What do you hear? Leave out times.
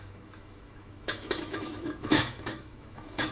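Stainless-steel pressure cooker lid being fitted and closed onto the pot.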